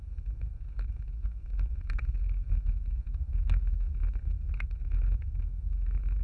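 Low road and engine rumble of a moving car, heard from inside the cabin, growing louder about one and a half seconds in, with scattered clicks and rattles.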